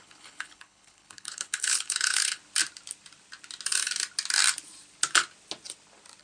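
Stampin' Up! Snail adhesive tape runner drawn across cardstock in two strokes of about a second each, a rasping rub. Light clicks and taps of paper pieces and tools being handled between the strokes.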